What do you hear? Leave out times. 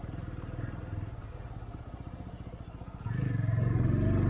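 TVS Apache RTR 200 4V's single-cylinder engine pulling under load.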